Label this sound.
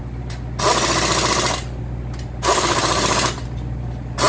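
impact wrench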